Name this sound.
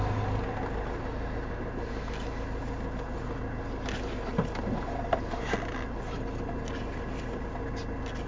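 engine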